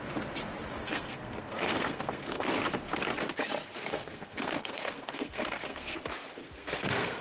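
Irregular rustles, clicks and knocks of shopping being handled, with a heavier thump near the end as full paper grocery bags are set down on a kitchen counter.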